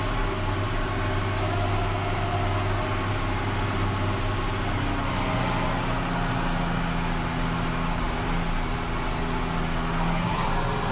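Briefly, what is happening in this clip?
John Deere 6930 tractor's six-cylinder diesel running steadily under load while pulling a Väderstad Cultus 350 cultivator.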